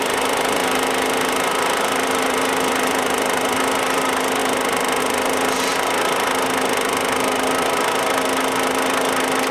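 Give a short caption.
Volvo FM truck running with its hydraulics lifting the dump body off the chassis.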